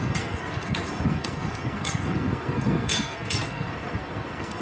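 A fork clinking and scraping on a steel plate of noodles, in a few sharp clicks. The loudest clink rings briefly a little after three seconds in. A steady fan-like hum runs underneath.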